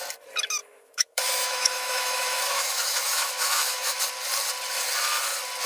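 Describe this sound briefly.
A tool rubbing and scraping against a hardwood bowl spinning on a woodturning lathe. It comes in spells.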